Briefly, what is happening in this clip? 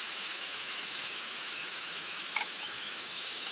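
Corned beef sizzling in a frying pan on a gas camp stove: a steady hiss that swells and eases, with occasional small crackles and pops.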